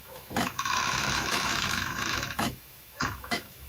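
3D-printed plastic pendulum clock mechanism: a sharp tick about half a second in, then about two seconds of continuous grating, clicking noise, then a few separate clicks near the end.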